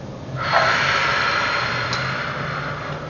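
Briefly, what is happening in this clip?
A person's breathing during Pilates reformer exercise.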